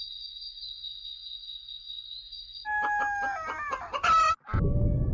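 A steady high-pitched buzz, then about two and a half seconds in, hens clucking and a rooster crowing loudly. The crow cuts off abruptly and a low rumbling noise follows.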